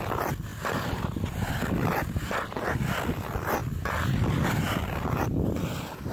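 Ice skates on a frozen pond: blades scraping and gliding across the ice in irregular strokes, over a low rumble.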